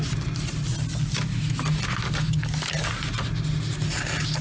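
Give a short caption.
Paper pages and card inserts of a handmade junk journal being handled and turned: scattered soft rustles and paper flicks over a steady low hum.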